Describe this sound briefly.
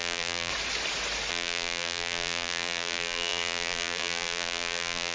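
Rainwater runoff pouring over a small rock ledge and splashing into a stony channel: a steady rush of falling water.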